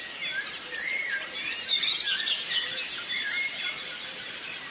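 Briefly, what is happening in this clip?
Small songbirds singing.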